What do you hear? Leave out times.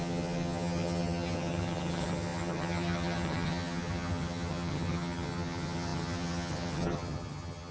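Engine and road noise inside a vehicle moving at highway speed: a steady low drone over the rush of tyres.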